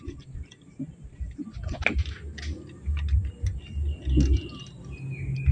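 Scattered light clicks and taps as latex speargun rubbers and their metal wire wishbone are handled against the barrel, the sharpest about one and a half seconds in, over a low rumble of handling noise that grows in the second half.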